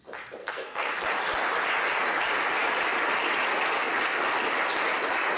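Audience applauding: a few scattered claps build within about a second into steady, dense applause.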